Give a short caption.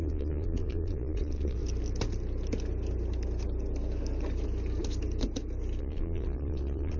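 Boat engine running steadily with a low, even rumble, with a few scattered knocks and clicks on the deck.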